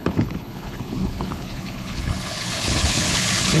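Water spraying and splashing into a boat livewell from the recirculation pump's jet, a hiss that grows louder over the last two seconds. A few sharp clicks come about a quarter second in.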